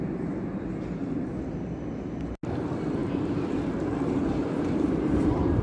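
Steady street traffic noise, broken by a short dropout about halfway through; then a red electric city tram approaches on street rails, its running noise slowly growing louder.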